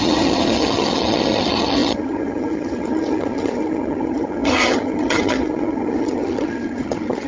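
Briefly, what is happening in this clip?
TIG welding arc from a Jasic TIG 200 inverter welder on steel: a steady hum.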